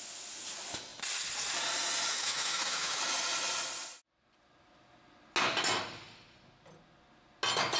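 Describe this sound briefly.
Plasma torch on a Langmuir Systems CNC plasma table cutting steel plate: a loud, steady hiss of air and arc, in several stretches that stop and start abruptly.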